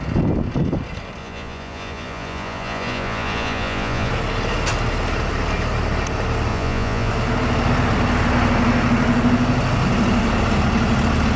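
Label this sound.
diesel engine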